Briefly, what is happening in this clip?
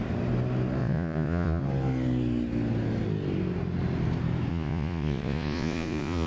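Road traffic: cars, motorbikes and buses passing with engines running.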